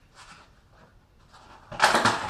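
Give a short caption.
Dense rustling and crackling from material being handled at the firebox of a wood-burning stove while a fire is laid.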